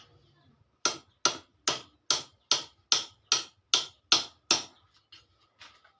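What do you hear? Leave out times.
Hammer striking an iron rod held in a small steel anvil block, bending it: a few light taps.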